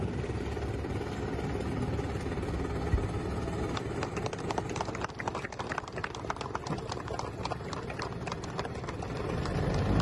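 Small engine of a homemade motorised pontoon boat running, with a rapid, irregular clatter setting in about four seconds in.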